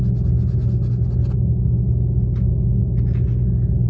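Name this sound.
pastel on paper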